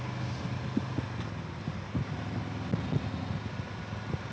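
Harley-Davidson Road Glide Ultra's Milwaukee-Eight V-twin running while riding, with wind buffeting the microphone. The engine's low drone eases off about one and a half seconds in.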